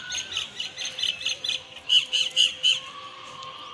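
A bird calling: a quick series of short, high notes, about three or four a second, getting louder about halfway through and stopping about a second before the end.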